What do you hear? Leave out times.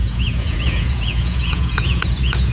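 Wooden pegs being knocked into the ground with a piece of wood.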